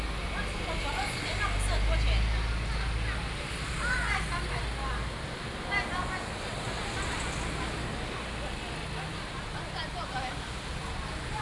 Ln., Zhongzheng Rd., Xinwu Dist. - Walking in the alley
Walking in the alley, Traditional market area, traffic sound
Taoyuan City, Taiwan, July 2017